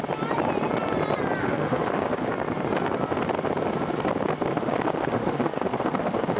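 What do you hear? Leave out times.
Speedboat under way: a steady engine hum under the rush of water and wind buffeting the microphone.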